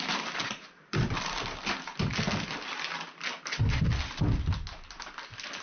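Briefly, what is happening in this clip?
Hands unpacking a boxed solar charge controller: cardboard and foam packing rustle and scrape as the bagged unit is pulled out, with several dull thunks as it is handled and set down on a wooden floor.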